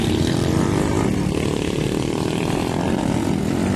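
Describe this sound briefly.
Several small street motorcycles revving and accelerating past, their overlapping engine notes rising and falling as riders lift into wheelies.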